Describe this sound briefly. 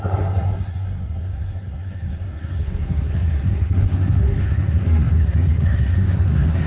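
Diesel freight train approaching, its locomotive engine rumble building steadily.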